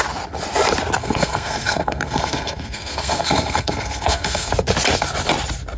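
Hands handling and turning a cardboard perfume box: faint rubbing and scraping of fingers on the card, with scattered light clicks and taps, the sharpest a little past halfway.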